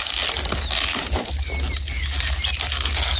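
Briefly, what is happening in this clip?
Sea kale leaves being snapped and torn from the plant by hand: rustling and crackling of the thick leaves, with a couple of sharper snaps, over a low steady rumble.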